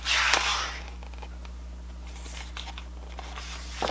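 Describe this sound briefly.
Pages of a thick paper rulebook being turned by hand: paper rustling and swishing.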